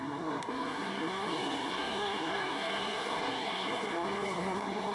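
Lada Niva off-roader's engine revving hard as it ploughs through a mud bog. The pitch climbs in the first second and then holds high, with mud and water splashing around the wheels.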